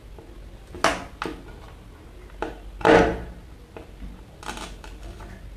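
About five sharp clicks and light knocks as small wires, a diode and the soldering iron are handled against a wooden board during soldering, the loudest a knock a little after two and a half seconds in.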